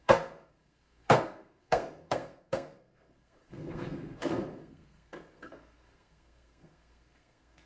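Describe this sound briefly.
Hammer blows on a tool held against thin sheet metal, punching a starter hole: sharp metallic strikes in short runs of two to five, with pauses between.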